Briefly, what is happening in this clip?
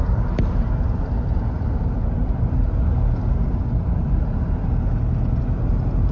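Car driving on the road: a steady low rumble of engine and tyres.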